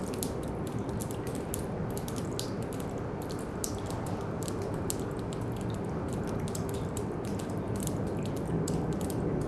Charleroi, Belgium - Rain in an abandoned factory
Into an abandoned factory, its smelling very bad the ammonia and benzol products. Its raining, landscape is very sad. Far away a siren reverberates.